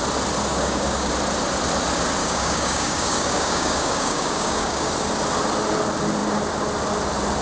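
YIHONG guardrail cleaning truck at work: the truck's engine runs with a steady low hum under the noise of its rotary brushes spinning against the metal guardrail and the hiss of its water spray.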